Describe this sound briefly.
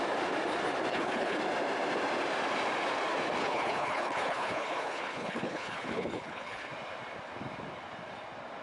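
A train's horn sounds in long blasts as the train approaches.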